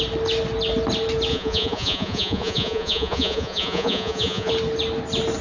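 A bird chirping rapidly: short, high, falling chirps repeated about four times a second, over a steady low hum.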